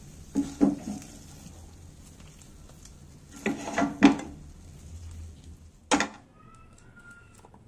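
Silicone spatula scraping and pressing mashed potato and fenugreek filling around a nonstick frying pan: soft scrapes about half a second in and again around three and a half seconds in, then a short sharp scrape near the end, over a faint steady frying hiss that stops with it.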